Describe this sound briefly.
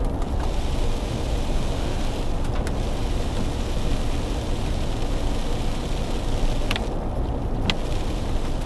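Vehicle driving at about 30 mph on a rain-wet road, heard inside the cabin: a steady low rumble of engine and tyres with hiss from the wet asphalt, rain on the windshield and a few short sharp taps.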